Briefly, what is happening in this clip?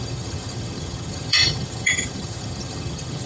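Cutlery clinking against dinner plates.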